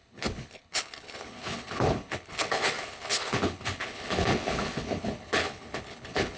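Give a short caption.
Bubble wrap rustling and crackling as a wrapped unit is handled and its packing tape cut with scissors: irregular crinkles with a few sharper crackles.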